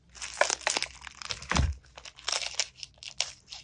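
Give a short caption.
Plastic bubble wrap crinkling and scraping as it is handled and cut open with a cutter blade.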